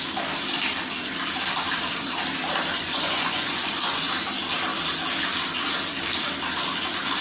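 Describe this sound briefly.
Water running steadily from a tap into a copper bathtub, an even rushing sound.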